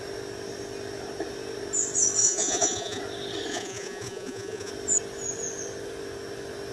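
High-pitched blue tit chirps: a short burst about one and a half seconds in and a shorter one about four and a half seconds in, over a steady low hum.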